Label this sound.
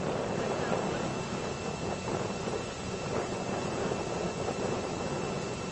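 rocket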